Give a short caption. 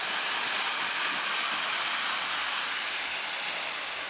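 Sled sliding fast down a snowy slope: a loud, continuous rush and scrape of snow under the sled, mixed with air rushing past.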